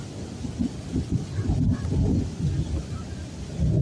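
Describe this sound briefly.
Loud thunder.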